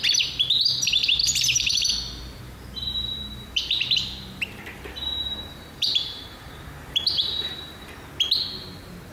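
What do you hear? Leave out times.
Caged European goldfinch calling and singing.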